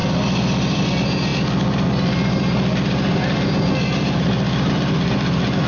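An engine idling steadily at an even pace.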